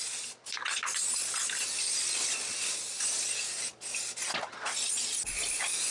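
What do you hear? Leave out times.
Aerosol spray-paint cans in use: spraying hiss alternating with the clinking rattle of the mixing ball inside a shaken can, broken by several abrupt cuts.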